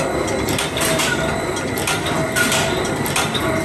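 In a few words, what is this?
knotting machine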